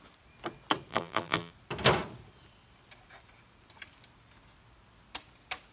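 Light clicks and knocks from handling a metal tin-can hobo stove, with one louder clank about two seconds in, then a few scattered clicks.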